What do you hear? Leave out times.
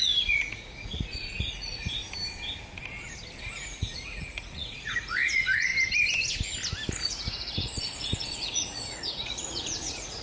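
Several small songbirds chirping and twittering, with quick repeated trills.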